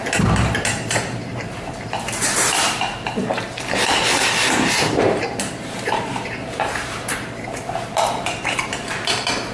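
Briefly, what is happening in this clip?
Eating at close range.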